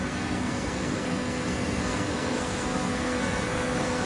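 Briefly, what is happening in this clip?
Horizontal hydraulic baler for shredded paper running.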